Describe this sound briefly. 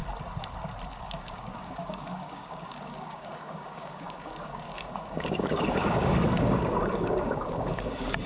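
Muffled underwater noise heard through a camera's waterproof housing: a steady low rushing with little high sound.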